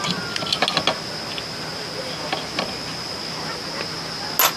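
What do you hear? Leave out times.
Steady high-pitched insect drone, typical of crickets.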